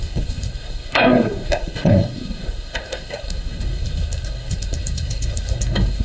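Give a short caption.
Black-and-blue rattle jigs being jiggled and swung on the line: irregular rattle clicks and small knocks, with a few louder knocks and a low handling rumble.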